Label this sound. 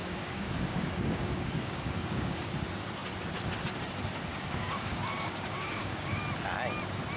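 traffic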